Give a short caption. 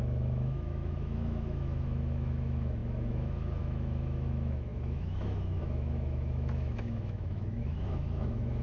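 Off-road vehicle's engine running steadily at low trail speed, heard from on board.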